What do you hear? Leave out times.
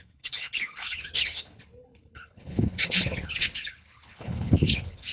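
A flock of budgerigars chattering and chirping in repeated bursts, with wing flaps now and then.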